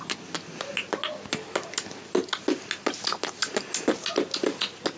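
Quick, irregular small clicks and taps close to the microphone, sparse at first and coming several a second from about two seconds in.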